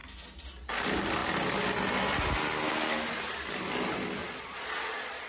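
A motor running: a loud, steady mechanical whir that starts abruptly about half a second in and fades away over the last couple of seconds.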